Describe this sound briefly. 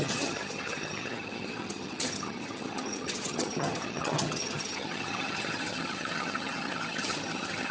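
Steady household hum and hiss, with a few scattered knocks and scuffles as a Ragdoll kitten plays with a small toy on a rug and wooden floor.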